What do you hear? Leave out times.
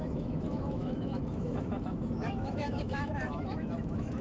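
Steady running noise of a moving road vehicle heard from on board, engine and road noise together, with voices talking over it at intervals.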